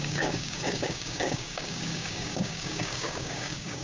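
Sliced bell peppers and onion sizzling in a frying pan as they are stirred, with irregular clicks and scrapes against the pan.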